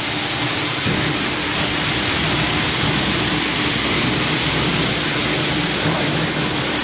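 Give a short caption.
Grain-cleaning machinery running: an ASM 50 AK grain separator with its aspiration fan, together with a scraper conveyor, giving a loud, steady mechanical din with a strong hiss.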